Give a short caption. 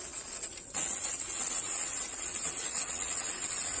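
Two handheld sparklers burning with a steady hiss.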